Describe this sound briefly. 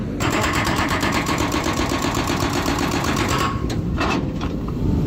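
Hydraulic breaker on a JCB 3DX backhoe loader hammering its chisel into the ground and concrete at the base of a pole, in rapid bursts of blows with the machine's engine running between them.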